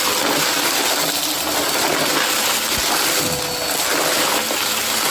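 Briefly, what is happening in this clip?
Vacuum cleaner running steadily with a faint motor hum, and small debris rattling and clicking through it.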